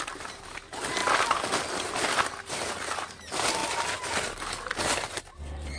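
Crisp fried onion fritters (piyaju) crunching and crackling in a series of loud bursts. About five seconds in this gives way to a low steady hum.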